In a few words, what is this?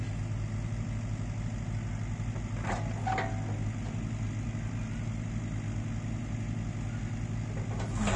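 mini excavator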